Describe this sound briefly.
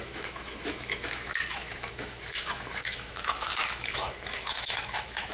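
Close biting, crunching and chewing of fried chicken drumsticks coated in hard tanghulu sugar candy.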